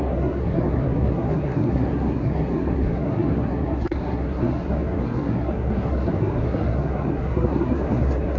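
Steady cabin noise inside a Boeing 737 MAX 8: engine and airflow drone with a low hum. There is a brief knock about four seconds in.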